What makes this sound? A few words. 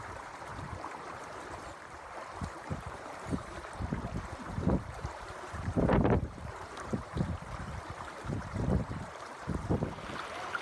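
stream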